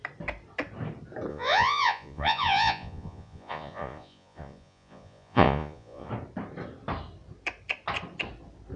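Indian ringneck parakeet tapping and pecking its beak against a plastic box, making many sharp clicks and knocks, with two short calls, each rising then falling in pitch, about one and two seconds in.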